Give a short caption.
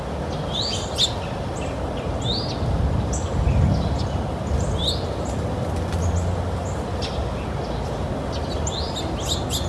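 Small songbirds at backyard feeders chirping.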